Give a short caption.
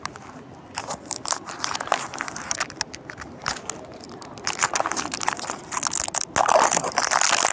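Cellophane wrap and thin plastic packaging of a box of tamarind candy crinkling and crackling as it is handled.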